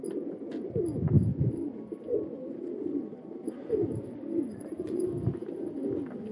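A flock of domestic pigeons cooing, many birds' calls overlapping continuously.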